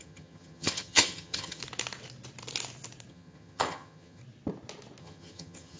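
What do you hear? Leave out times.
A foil booster-pack wrapper crinkling and tearing as a pack of Pokémon trading cards is opened and handled.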